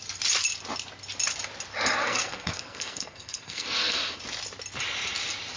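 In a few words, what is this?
breathing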